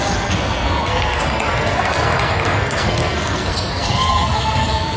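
Basketball being dribbled on a hardwood gym floor, with short knocks of the bounces and a brief shoe squeak about four seconds in, over steady background noise.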